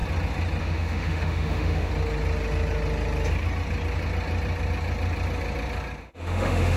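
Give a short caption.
JCB 3DX backhoe loader's diesel engine running steadily as the backhoe arm works.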